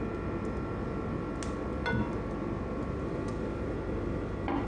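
Olive oil poured into an empty nonstick pot over a steady low hum, with two light clinks of kitchenware, one about one and a half seconds in and one about four and a half seconds in.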